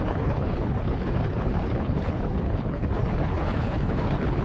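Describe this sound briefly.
Motorcycle cruising steadily at road speed: engine running evenly under a constant rush of wind and road noise.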